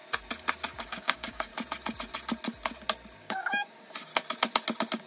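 Chef's knife chopping spring onions on a cutting board: a rapid, even run of sharp taps as the blade hits the board.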